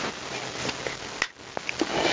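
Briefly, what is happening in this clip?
Hand tool working the bolts of a motorcycle clutch cover loose: a series of sharp metallic clicks and knocks, spread unevenly, with soft rustling of hand and tool between them.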